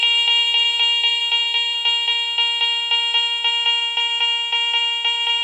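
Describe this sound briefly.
Garrett ACE 400i metal detector with its standard coil sounding its target tone as a 5 Mark silver coin is passed over the coil.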